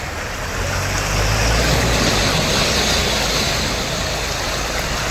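Steady rushing of sea waves, with a low engine hum that swells about half a second in and eases off toward the end.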